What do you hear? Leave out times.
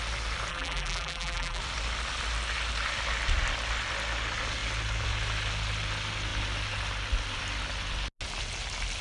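Snakehead fish pieces deep-frying in hot oil: a dense, steady sizzle.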